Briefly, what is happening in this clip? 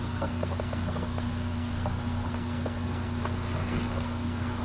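Steady low electrical hum, with faint small clicks and taps scattered throughout.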